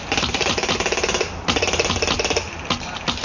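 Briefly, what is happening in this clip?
Airsoft guns firing.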